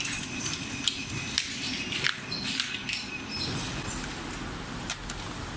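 Assembly-line ambience: scattered light clicks and taps of small plastic parts being handled, over a steady low hum.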